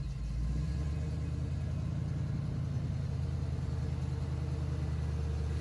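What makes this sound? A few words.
truck engine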